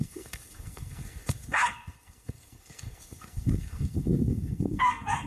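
Cairn terrier barking: one sharp bark about one and a half seconds in and two quick barks near the end. Between the barks there is a low rumbling, thudding noise.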